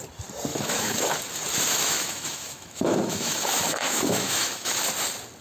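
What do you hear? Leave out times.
Plastic film wrapping rustling and crinkling, with cardboard box flaps being pulled about, as a boxed small petrol engine is unwrapped by hand. The handling noise comes in irregular bursts with a few sharp knocks.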